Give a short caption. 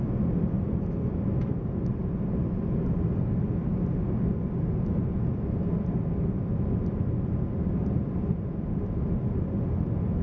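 Airliner cabin noise in an Airbus A330 on descent: the steady roar of the Rolls-Royce Trent 700 engines and rushing air, heard from a window seat beside the engine, deep and even, with a faint steady hum above it.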